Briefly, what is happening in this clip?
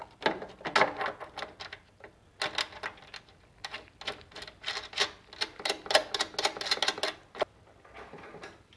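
Hands fitting small metal parts of a 1978 Honda ATC 90: the spring-loaded pedal linkage and cable ends. Irregular clicks, clinks and short rattling bursts.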